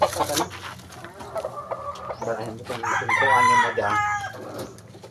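A rooster crows once, starting about two and a half seconds in and lasting about a second and a half. A few sharp knocks come right at the start.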